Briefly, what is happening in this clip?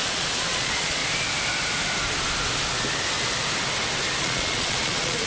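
Steady rush of water in an indoor waterpark, with faint distant voices calling over it.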